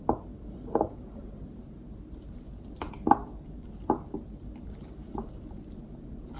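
Close-up wet chewing of spicy fire noodles: a string of short, separate mouth sounds, the loudest about three seconds in.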